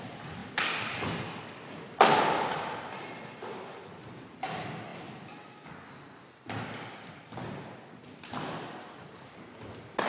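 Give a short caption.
Badminton rackets hitting a shuttlecock in a rally.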